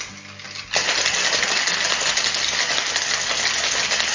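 Ice rattling hard inside a stainless steel cobbler cocktail shaker being shaken briskly, starting about a second in. Before it, a few metal clicks as the shaker's cap is pressed on.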